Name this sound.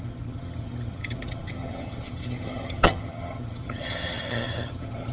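aerosol spray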